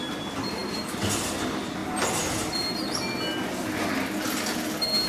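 Opal card readers on the station ticket gates beeping as passengers tap through: several short, high single beeps at different pitches, with brief whooshes of the gate paddles opening, over the steady hum of a busy station concourse.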